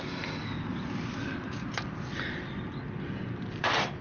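Rusted steel conduit pipe handled in a gloved hand, with a sharp click about two seconds in and a short scraping rustle near the end, over a steady low background noise.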